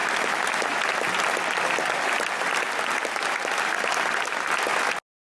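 Large stadium crowd applauding, a dense patter of many hands clapping, which cuts off abruptly near the end.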